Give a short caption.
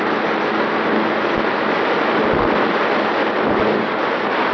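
Skua FPV wing in flight: its electric motor and propeller hum at a constant pitch under a steady rush of wind over the onboard camera.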